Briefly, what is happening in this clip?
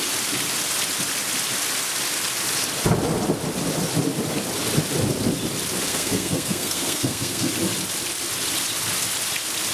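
Heavy rain falling steadily, with runoff pouring off a roof edge.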